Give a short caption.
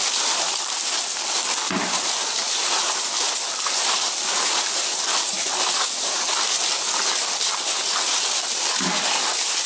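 Dense, steady insect chorus in the evening woods, a fine crackly hiss.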